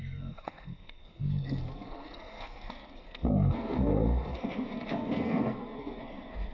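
A weighted cast net hits the river surface about three and a half seconds in with a sudden splash, followed by a couple of seconds of rushing, spattering water as the net and its sinkers settle.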